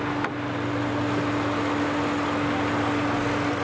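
Minivan V6 engine idling steadily under a hiss, running with its airbox blown apart by a nitrous backfire and its intake open. A single click about half a second in.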